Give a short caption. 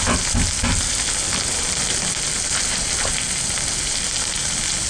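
Chicken wings in a honey-ketchup glaze sizzling faintly and steadily in a frying pan on the stove.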